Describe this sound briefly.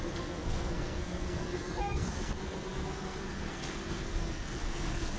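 Cabin ride noise of a 2016 Nova Bus LFSe battery-electric bus under way: steady low road rumble under a constant hum, with a few faint ticks and rattles.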